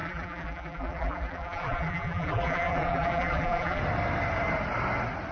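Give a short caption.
KamAZ truck's diesel engine running hard under load as the truck pushes through broken river ice and water.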